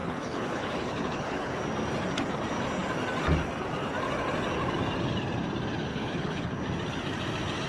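Steady rush of a river flowing over rock, with a 1/10-scale RC crawler truck working its way up the rock ledges. One sharp knock about three and a half seconds in.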